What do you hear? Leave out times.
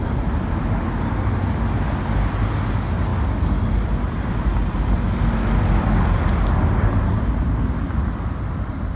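Motor traffic driving past close by on a street.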